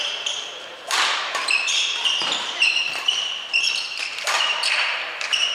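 Badminton rally: several sharp cracks of rackets striking the shuttlecock, mixed with short high squeaks of players' court shoes on the hall floor.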